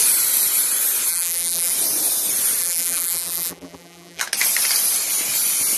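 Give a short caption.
Aerosol can of high-temperature stove paint spraying in three long bursts.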